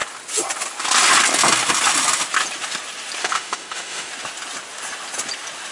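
Rustling of heavy winter clothing and gear as people shift about, with a louder rustle about a second in and a few light clicks after it.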